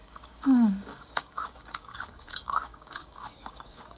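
A person chewing grilled meat close to the microphone: soft, irregular mouth clicks and crunches. A short hummed 'mm' that falls in pitch comes a little under a second in and is the loudest sound.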